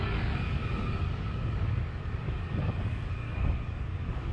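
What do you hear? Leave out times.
Steady wind and road noise from a vehicle driving along a street.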